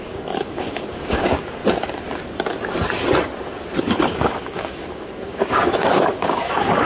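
Rustling and scattered clicks of a framed child-carrier backpack's straps and buckles being handled as a toddler is lifted in, with shoes shuffling on gravel. The rustling grows busier near the end.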